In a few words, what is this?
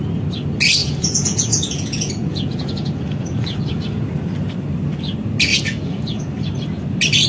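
lovebird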